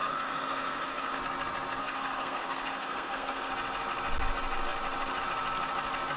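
Small LEGO Power Functions M electric motor spinning the fan of a LEGO jet engine model, with a steady whirring hum. About three and a half seconds in, a louder low rumble starts and fades away over the next two seconds.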